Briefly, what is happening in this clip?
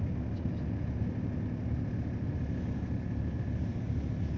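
River passenger boat's engine running steadily under way: a constant low hum with a thin steady whine above it.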